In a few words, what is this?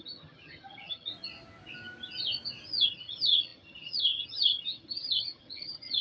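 bird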